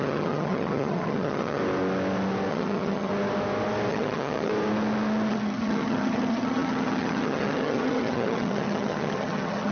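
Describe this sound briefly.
Race car engine heard from inside the stripped, roll-caged cabin, running hard through a lap.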